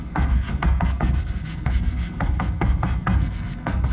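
Chalk writing on a blackboard: an irregular run of sharp taps and short scratchy strokes.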